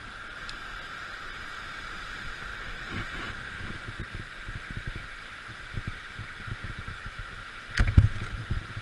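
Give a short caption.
Steady night-time river-bank ambience.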